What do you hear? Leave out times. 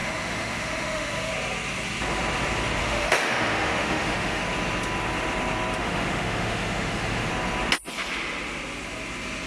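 Steady hum of machinery during contact wire replacement on a rigid overhead conductor rail.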